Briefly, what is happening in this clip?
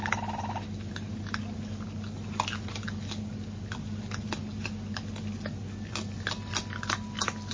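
Raccoons crunching and chewing dry pet kibble, a scatter of small crisp cracks throughout.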